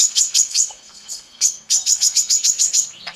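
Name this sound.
sunbird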